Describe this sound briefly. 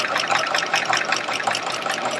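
Domestic sewing machine stitching through thick layered denim, the needle clattering rapidly over the motor's whine.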